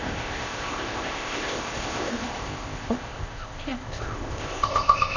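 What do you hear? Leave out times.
Surf washing on a beach, swelling and easing.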